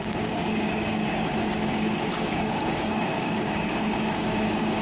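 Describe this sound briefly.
A 48WE electric multiple unit running into the station along the platform, growing louder as it comes close, with a motor whine that falls in pitch as it slows. A steady low electrical hum sounds underneath.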